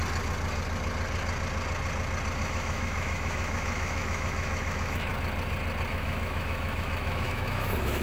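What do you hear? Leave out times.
Mahindra Arjun Novo 605 tractor's four-cylinder diesel engine running steadily with a pulsing low rumble, heard from the driver's seat.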